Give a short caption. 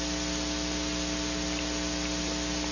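Steady electrical mains hum with a hiss of background noise.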